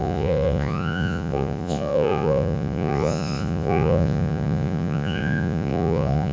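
Young kittens mewing again and again, thin high calls that often slide upward in pitch, about ten of them, over a low steady hum.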